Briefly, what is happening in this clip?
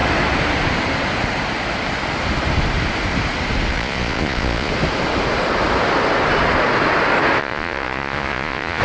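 Rough sea surf.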